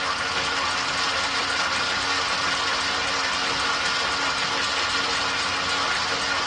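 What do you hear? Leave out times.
Motor of an enMotion automatic touchless paper towel dispenser running continuously: a steady mechanical whir with a few constant tones and no change in speed.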